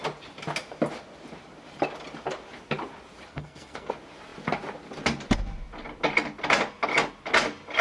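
A front door being opened and handled: a string of clicks and knocks from the handle and latch. There is a dull thump about five and a half seconds in, then a quicker run of clicks.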